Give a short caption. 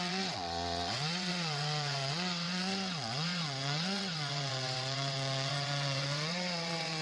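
Stihl MS461 two-stroke chainsaw cutting through a felled log at full throttle, its engine pitch dipping and recovering again and again as the chain bites into the wood.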